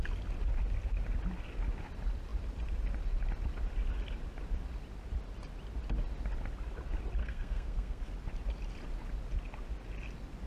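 Kayak paddling: a double-bladed paddle dipping and splashing in the water stroke after stroke, with light clicks here and there, over a steady low rumble.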